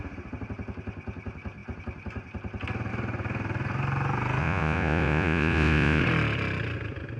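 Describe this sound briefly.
Honda TRX300 ATV's single-cylinder four-stroke engine, first running with even, rapid firing pulses.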